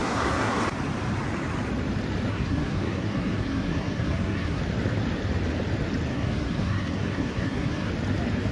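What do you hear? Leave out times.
Small waves washing steadily onto the shore of a sandy beach.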